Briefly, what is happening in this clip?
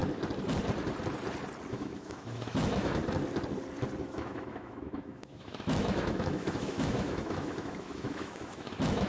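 Thunderstorm.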